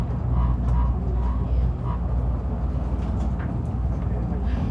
Loschwitz, Dresden, Deutschland - ropeway, Standseilbahn
ropeway ride from Dresden Loschwitz to Weisser Hirsch
(Sony PCM D50)